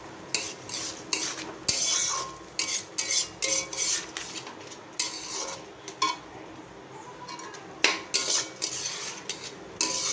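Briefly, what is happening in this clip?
Spatula stirring and scraping raw rice, potato and tomato around a metal kadai, dry-frying the rice with spices for khichdi: quick, irregular scrapes against the pan.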